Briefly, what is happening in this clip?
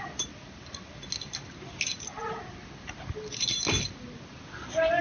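A bunch of metal keys jangling and clinking in a toddler's hand, in several sharp shakes.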